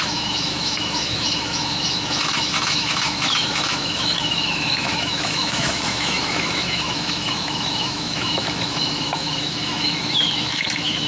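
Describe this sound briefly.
Bush ambience: a steady high insect drone with regular trains of chirping pulses, and a few short descending bird whistles. Scattered sharp clicks and knocks come through.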